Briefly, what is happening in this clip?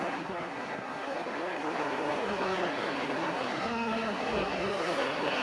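Steady din of heavy machinery and traffic at a building site, with metallic squeals now and then.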